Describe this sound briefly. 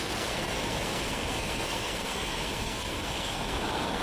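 Ocean surf breaking and washing up a sandy beach.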